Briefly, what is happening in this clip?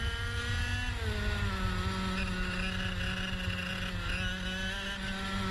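IAME two-stroke kart engine heard onboard at racing speed. Its pitch climbs steadily down each straight and drops sharply at each braking point, several times over the lap.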